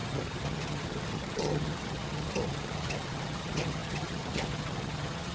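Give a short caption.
Sparse small metallic clicks and ticks from an Allen wrench turning the clamp bolts of a bow press frame on a compound bow limb.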